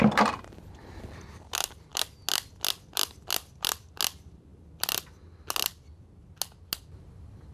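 Click-type torque wrench being set: a short rustle as it is handled, then a run of eight sharp clicks about three a second, followed by four more spaced-out clicks.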